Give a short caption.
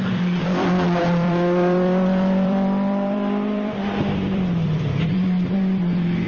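Race-prepared touring car engines revving hard up a hill-climb course. The pitch climbs.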